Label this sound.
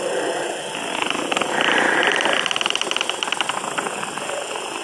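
zoom motor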